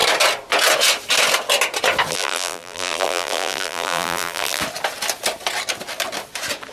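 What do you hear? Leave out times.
Thin titanium stove chimney pipe and stove parts being handled, light sheet metal rattling and clinking in bursts of rapid clicks with short pauses between them.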